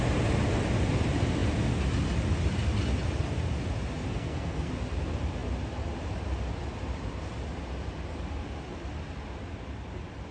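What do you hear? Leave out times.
A train passing.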